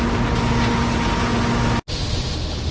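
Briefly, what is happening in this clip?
John Deere combine running while harvesting corn: a steady machinery noise with a low engine hum.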